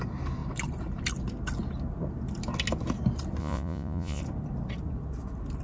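A man chewing a mouthful of McDonald's fast food close to the microphone, with scattered small crunches and clicks over a low steady hum.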